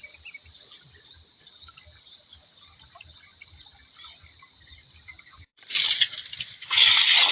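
Steady high-pitched insect drone with faint scattered bird chirps. It breaks off about five and a half seconds in, and a loud burst of noise follows near the end.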